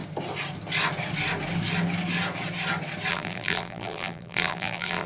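A ladle scraping and stirring wheat flour roasting in ghee in a metal kadhai, in repeated rasping strokes about two a second. The flour is being kept moving so it doesn't stick to the bottom while it browns.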